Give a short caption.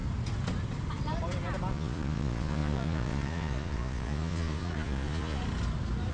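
Roadside street traffic: a steady rumble of motorbike and car engines going by, under background voices.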